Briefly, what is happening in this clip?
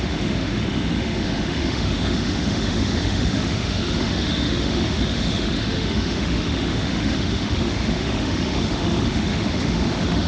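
Boeing 757-200 cabin noise in flight: a steady low rumble of airflow and engines.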